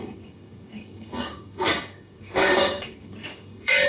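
Metal clatter from a stainless steel pressure cooker: its lid being handled and a steel ladle knocking and scraping inside the pot, in a few separate clinks and scrapes. A sharper clank just before the end rings on briefly.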